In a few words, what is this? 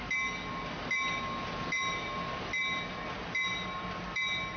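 diesel locomotive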